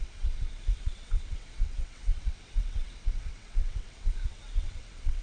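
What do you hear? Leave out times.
Wind buffeting an action camera's microphone.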